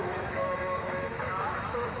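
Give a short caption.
Several people's voices talking over one another above a steady outdoor background din.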